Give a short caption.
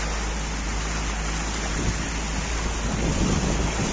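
Car driving slowly through puddles on a wet dirt road: tyres hiss and splash through the water over a low, steady engine hum.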